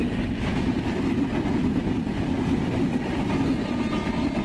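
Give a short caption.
Bangladesh Railway intercity express running through a station without stopping. The locomotive's chime horn cuts off just as it begins.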